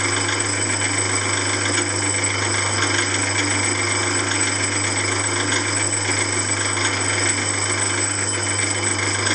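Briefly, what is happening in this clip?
Small metal lathe running steadily with a flywheel spinning in the chuck while a turning tool takes a light finishing skim across it, the last pass that clears the etch marks from its faces. The hum stays even throughout.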